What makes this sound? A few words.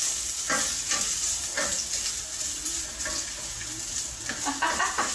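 frying food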